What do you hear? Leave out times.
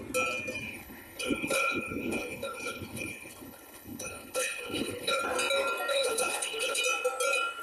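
Bells worn by a grazing flock of sheep, clanking and ringing irregularly as the animals move and feed.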